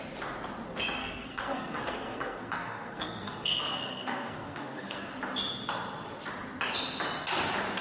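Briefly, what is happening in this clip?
Table tennis rally: the celluloid ball clicking quickly back and forth off paddles and table, with short high squeaks from the players' shoes.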